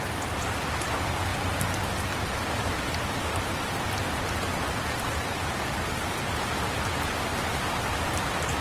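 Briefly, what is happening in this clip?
Steady rain falling, an even hiss of rainfall with a few sharper single drops ticking now and then.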